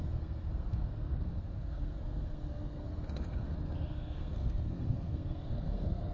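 Honda Hornet 2.0 motorcycle on the move in traffic: its single-cylinder engine running steadily under a low rumble of wind on the microphone.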